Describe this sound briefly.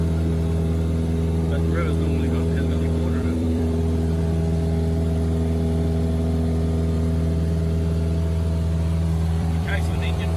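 Piston engine and propeller of a high-wing single-engine light aircraft droning steadily in cruise, heard from inside the cabin.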